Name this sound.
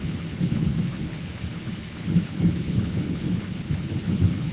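thunder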